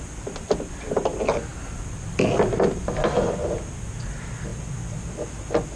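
Small clicks and taps of a small Phillips screwdriver and the metal body of an LED headlight bulb being handled as screws are worked out of the bulb's collar, with a short burst of clattering and rustling about two seconds in and one last sharp click near the end. A steady low rumble of wind lies underneath.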